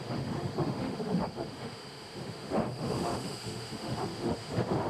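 Wind buffeting the microphone outdoors, an uneven gusting rumble, with a faint steady high tone above it and a sharp click near the end.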